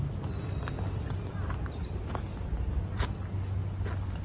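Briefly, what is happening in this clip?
Footsteps on wood-chip mulch, a scatter of uneven clicks and crunches, over a steady low hum.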